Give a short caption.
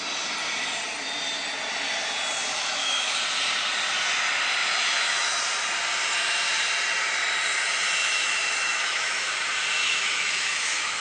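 Cessna Citation XLS+ business jet's twin turbofan engines whining as it rolls out and taxis after landing.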